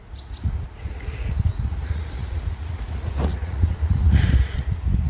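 Small birds chirping, a scattering of short high chirps, over a low, uneven rumble, with a brief hiss a little past the middle.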